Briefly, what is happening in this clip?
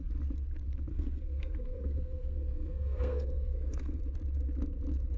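Wind rumbling on the camera's microphone with tyre noise as an e-mountain bike rides along tarmac.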